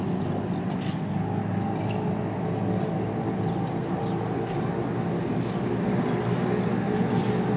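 Steady engine drone, a low hum with several held tones, with short high clicks scattered over it.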